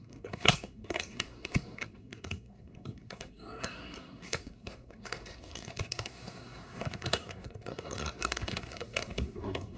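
Small plastic action-figure parts clicking and tapping irregularly as they are handled and pressed together, with a clear plastic effect piece scraping and rustling about four seconds in.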